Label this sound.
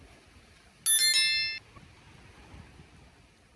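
metallic ring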